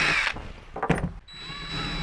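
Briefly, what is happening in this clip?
DeWalt 20V cordless drill boring out the hole of a battery cable ring terminal to enlarge it. It runs in a few short bursts.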